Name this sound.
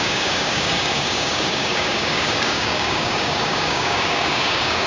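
jet engine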